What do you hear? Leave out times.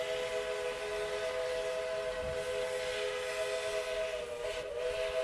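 Steam locomotive's chime whistle sounding one long, steady blast, several notes held together as a chord with a hiss of steam.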